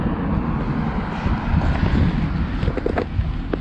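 Wind on the microphone, a steady low rumble, with a few faint knocks near the end.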